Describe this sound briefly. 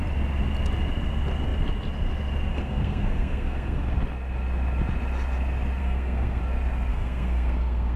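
Motorcycle engine running at a steady cruise with wind noise over the helmet-mounted microphone: a steady low drone and a thin high whine.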